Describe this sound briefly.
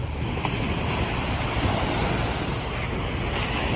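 Small waves washing steadily onto a sandy beach, with wind rumbling on the microphone.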